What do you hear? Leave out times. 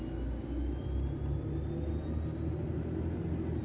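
Volvo B7TL double-decker bus running under way, heard from inside the saloon, with a steady low engine rumble and tyre noise.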